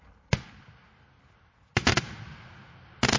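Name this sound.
fireworks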